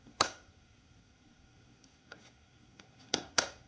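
Small letter tiles clicking against a metal baking sheet as they are picked up and set down. There is one sharp click about half a second in, a faint one past two seconds, and two in quick succession near the end.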